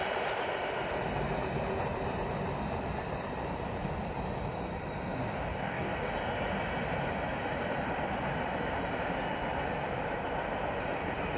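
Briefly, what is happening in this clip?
Steady rolling rumble of the last cars of a long mixed freight train moving away along the track, with no distinct clicks.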